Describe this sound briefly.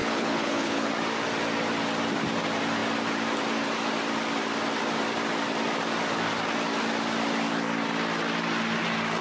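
Steady hum and hiss of shipboard ventilation and machinery.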